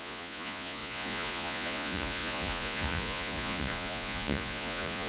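Steady rushing noise of running water, with a few dull low thumps in the middle and a short tap near the end.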